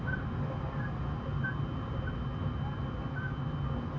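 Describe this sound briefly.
E721-1000 series electric multiple unit running at a steady speed, heard from inside the powered cab car: an even rumble with a constant faint tone on top, scattered small squeaks and a few light clicks.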